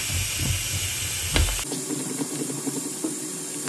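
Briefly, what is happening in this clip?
A bar of dark chocolate being grated by hand: a steady scraping hiss with scattered small clicks and knocks.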